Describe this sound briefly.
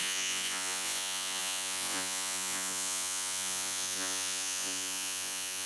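Four-head linear cap lining machine running, with loose plastic caps moving through its elevator and vibratory bowl feeder: a steady high hiss of noise with scattered sharp clicks.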